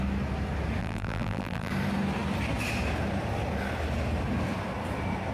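Steady low engine-like rumble and hum from nearby traffic or machinery, with a single short click about three seconds in.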